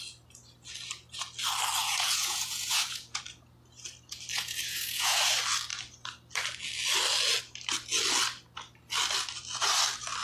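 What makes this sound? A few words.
paper wrapper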